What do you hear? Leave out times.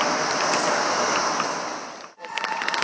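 Chorus of Brood X periodical cicadas buzzing in the trees: a steady high-pitched drone.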